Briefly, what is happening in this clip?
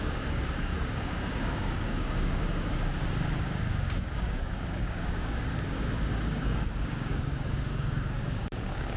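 Urban road traffic: the engines of passing vehicles run steadily.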